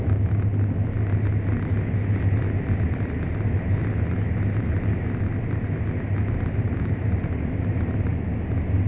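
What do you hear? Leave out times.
Running noise of an N700 series Shinkansen at speed heard inside the passenger cabin: a loud, steady rumble with a strong low hum. The train is in a tunnel.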